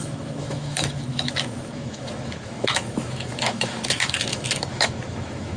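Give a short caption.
Large plastic Mega Bloks toy blocks clicking and clattering as a toddler handles and stacks them: irregular light knocks.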